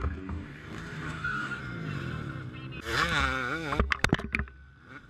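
Motocross bikes revving hard as they race past, their engine pitch rising and falling, with one passing close about three seconds in. Just after it come several sharp knocks as clods of dirt thrown up by the wheels hit around the camera.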